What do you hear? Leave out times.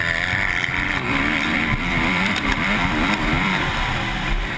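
Motocross bike engine revving hard under racing throttle, heard close up from a helmet-mounted camera, its pitch rising and falling with throttle and gear changes.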